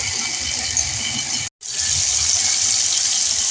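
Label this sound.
frying food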